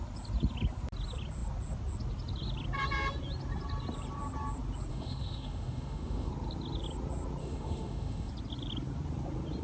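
Outdoor rural ambience: a steady low rumble of wind on the microphone, with repeated short falling bird chirps and a faint pulsing insect trill. A brief horn-like toot sounds about two and a half seconds in.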